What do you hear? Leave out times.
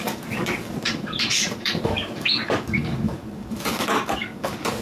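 Unpacking a cardboard box of flat-pack panels: cardboard and packing rustling and scraping in irregular bursts as white boards are pulled out and laid down, with a few sharper knocks.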